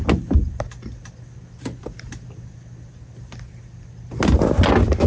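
Handling noise: short rubbing and clicking sounds in two clusters, one at the start and a louder one about four and a half seconds in, with a faint steady low hum between them.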